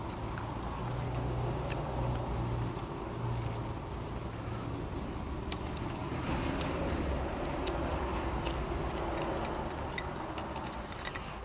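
Steady low rumble, like a motor running nearby, with scattered light clicks of chopsticks against bowls and dishes and one sharper clink near the end.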